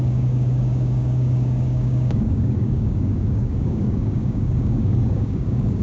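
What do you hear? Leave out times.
Light aircraft's engine and propeller droning steadily with a strong low hum, heard from inside the cabin.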